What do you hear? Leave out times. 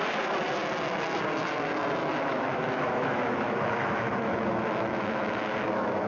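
F-16 fighter's single jet engine running at high power as the jet climbs steeply: a loud, steady jet roar.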